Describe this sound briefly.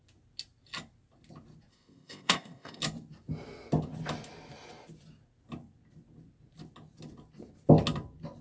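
Irregular clicks, knocks and rattles of hands working the plastic wiring harness and connectors at a washing machine's drive motor.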